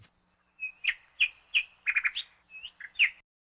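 A wild bird calling: a run of short, clear chirps, with a quick stuttering trill about halfway through.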